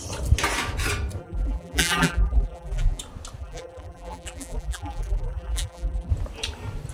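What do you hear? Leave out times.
Metal spoons clinking and scraping on a large metal serving tray as several people eat bamboo-shoot curry, with small eating noises between the clicks.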